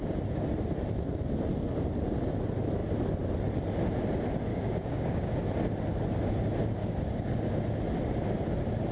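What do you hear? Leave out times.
Wind rushing over the microphone of a camera mounted outside a car at track speed: a loud, steady, low roar, with the car's engine note faint beneath it.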